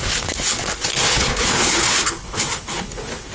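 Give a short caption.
Trading-card box and pack being handled and opened: scattered plastic crinkling, scraping and tearing of the wrapper.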